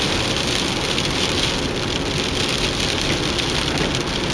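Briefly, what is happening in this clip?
Rain heard from inside a car.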